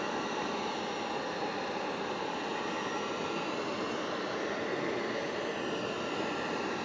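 A Wagner heat gun blowing hot air in a steady, even rush, heating a plastic rod tube to soften it for bending.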